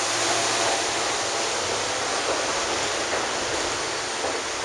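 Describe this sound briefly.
R160 subway train rolling into an underground station.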